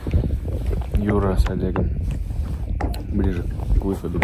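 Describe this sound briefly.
Small waves lapping and slapping irregularly against a metal boat hull, with wind rumbling on the microphone.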